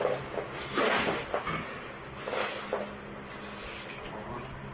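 A few short scrapes and rubs as a refrigerator is pushed and shifted by hand, loudest at the start and about a second in, then a weaker one a little later.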